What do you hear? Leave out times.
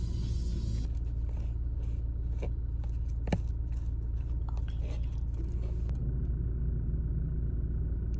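Steady low rumble of a car ride heard from inside the vehicle, with scattered faint clicks and rattles.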